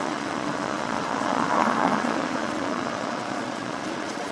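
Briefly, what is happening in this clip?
Road traffic passing through an intersection: cars and a city transit bus drive by one after another, each swelling and fading, over a steady low hum.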